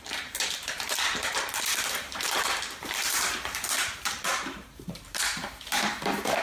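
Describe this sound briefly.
Puppies scrambling on a hardwood floor: claws clicking and skittering irregularly, with a plastic toy rattling and scraping as it is dragged about on a rope.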